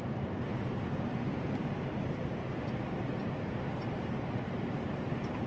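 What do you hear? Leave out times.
Inside a lorry cab on the move: the HGV's diesel engine drone and road noise, steady throughout.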